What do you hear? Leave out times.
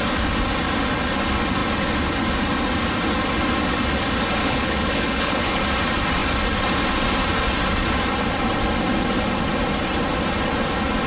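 Steady rushing of water in a river gorge: the even roar of falls and rapids.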